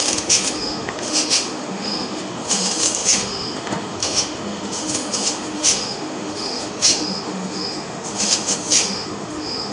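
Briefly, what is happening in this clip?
A small kitchen knife scraping and shaving the skin off a raw potato in short, irregular strokes. A steady, regularly repeating high chirp, like a cricket, runs underneath.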